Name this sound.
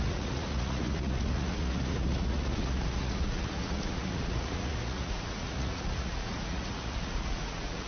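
thunderstorm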